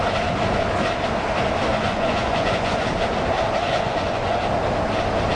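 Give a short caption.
Class 319 electric multiple unit running at speed: the traction motors whine at a steady pitch.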